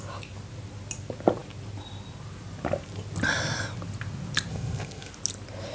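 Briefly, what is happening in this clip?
Close-miked chewing and biting of soft steamed momos (dumplings).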